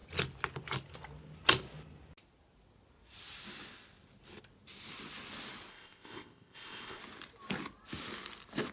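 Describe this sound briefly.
Hands squeezing, pressing and stretching slime in a glass bowl: many sharp pops and crackles as it squelches and air pockets burst.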